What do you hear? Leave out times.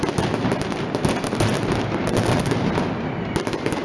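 Mascletà firecracker barrage: a dense, continuous crackle of rapid bangs from strings of firecrackers, loud and unbroken, with a faint whistle gliding up now and then.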